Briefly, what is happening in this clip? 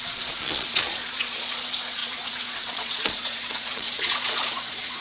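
Steady running water with a low hum from a large aquarium's pumps and filtration.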